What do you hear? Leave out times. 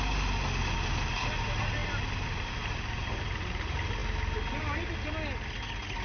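HMT 3522 diesel tractor engine labouring under the weight of a fully loaded trolley in a soft field, front wheels lifting.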